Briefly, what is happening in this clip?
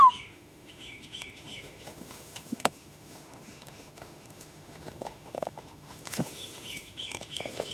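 Birds chirping faintly in the background.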